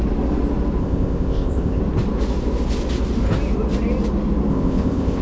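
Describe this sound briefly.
Steady low rumble of a passenger train's running noise heard inside a sleeper carriage.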